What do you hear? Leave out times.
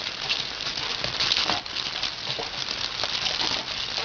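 Garden-hose water spraying and spattering on stone paving in a steady hiss full of small splashes, with a dog biting and lapping at the jet.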